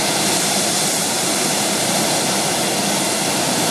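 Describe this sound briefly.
Jet engine noise from a Boeing 737-200: a loud, steady hiss with a faint whine.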